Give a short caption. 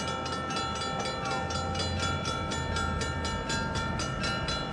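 Railroad crossing warning bell ringing in rapid, even strikes, the sign that a train is approaching the crossing.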